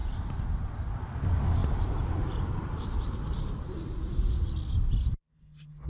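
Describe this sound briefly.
Outdoor riverside ambience.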